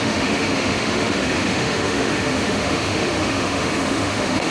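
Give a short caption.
Twin-blower ceiling exhaust fan running steadily, a constant rush of air.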